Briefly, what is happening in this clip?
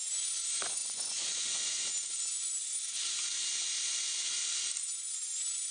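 Light scraping and rubbing of hand work on a hardboard template.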